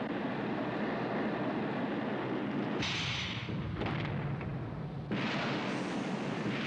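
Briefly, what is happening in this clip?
Rocket roar of ICBMs lifting off from their silos, a continuous loud rushing noise.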